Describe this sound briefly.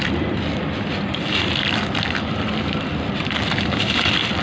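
Damp charcoal lumps crushed and crumbled between fingers, with a continuous crunchy crackle of many small clicks as the pieces break and drop into a bowl of water.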